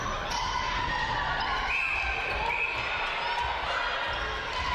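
Court sounds of a netball game on a wooden indoor floor: players' shoes squeaking several times, with players' voices echoing around a large hall.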